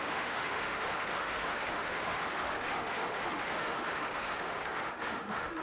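Applause from a small audience: dense, loud clapping that thins out near the end.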